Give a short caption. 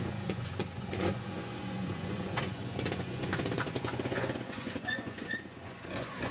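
Trials motorcycle engine revving up and down in repeated bursts as the bike climbs over rocks.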